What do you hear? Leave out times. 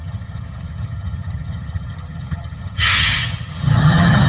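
ZIL-131 truck's V8 petrol engine idling with a low, uneven rumble, broken by short hisses of air from its pneumatic brakes.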